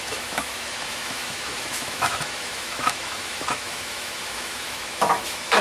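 Light knocks and clatters of a thin wooden strip being handled and laid on a miter saw against its fence, the loudest two near the end, over a steady background hiss.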